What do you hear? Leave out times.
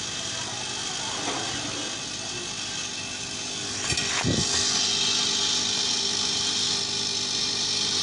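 Vibratory bowl feeder running with a steady buzz, steel washers chattering against the bowl and its track.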